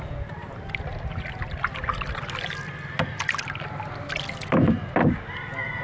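Wooden paddle working the water beside a small boat, with two loud paddle strokes about half a second apart about four and a half seconds in and lighter knocks before them, over steady low background noise.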